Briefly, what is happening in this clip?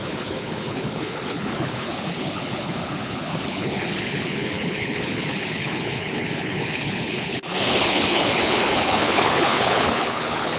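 Small river waterfall and rapids rushing steadily.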